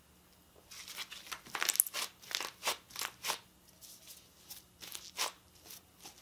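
Green butter slime being pulled and squeezed in rubber-gloved hands and sticking to them, giving a quick run of sharp sticky clicks and pops. The run starts about a second in and lasts a couple of seconds, and a few more come around five seconds in.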